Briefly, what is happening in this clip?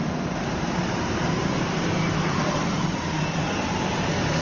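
Steady road traffic, with cars and lorries passing on a wet road.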